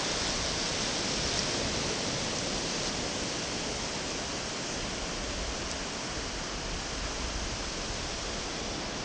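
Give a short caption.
Ocean surf breaking and washing in over shallow water: a steady rush of waves and foam.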